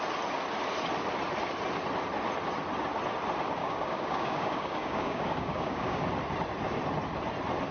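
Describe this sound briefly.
Express train passenger coaches rolling past at speed.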